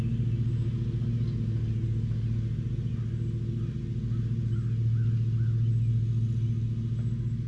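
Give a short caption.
Steady low rumble with a few sharp clicks.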